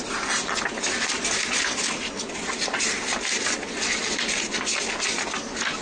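Pages of a small paper instruction booklet being leafed through by gloved hands: faint, irregular paper rustles and flicks.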